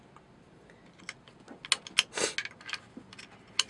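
Small metal clicks and a short scrape as the rotary pellet magazine of a Kalibrgun Cricket PCP air rifle is seated in the breech and worked against the magazine lever. The clicks come in a scattered cluster from about a second in, with a sharper click near the end.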